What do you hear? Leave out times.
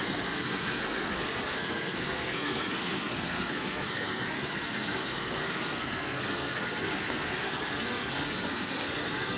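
Poultry washing machine running on a slaughter line: a steady noise of machinery and spraying water.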